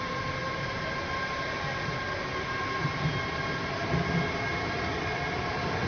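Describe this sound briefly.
Ganz-Mávag M1 metro car pulling out and running through the tunnel, heard from inside the car.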